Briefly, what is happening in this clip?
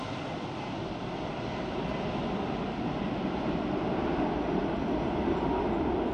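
Boeing 747 freighter's four jet engines on a landing.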